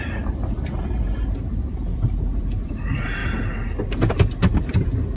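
A vehicle creeping slowly over rough snowy ground, heard from inside the cab: a steady low engine and road rumble with two short squeaky creaks. About four seconds in, a quick run of clicks and scrapes as bare branches brush along the body.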